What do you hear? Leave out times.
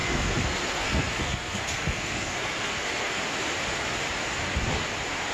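Steady hiss of rain at a station platform.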